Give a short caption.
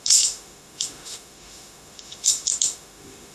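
Light metallic clicks and short scrapes, scattered irregularly, as a metal pin is worked into the metal housing of a homemade speargun trigger mechanism, over a steady high-pitched tone.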